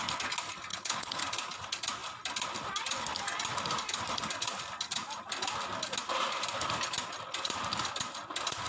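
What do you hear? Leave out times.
Semi-automatic cashew cutting machine running.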